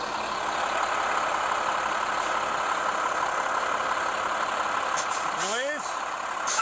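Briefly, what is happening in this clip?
A heavy tow truck's engine running steadily to drive its hydraulic winch, pulling a stuck utility truck out on the cable.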